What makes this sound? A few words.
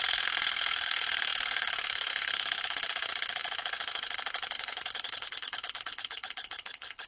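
heater fan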